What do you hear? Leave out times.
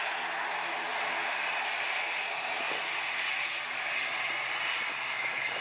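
ATR twin-turboprop airliner taxiing at low power: a steady drone of its engines and propellers with a low multi-tone hum.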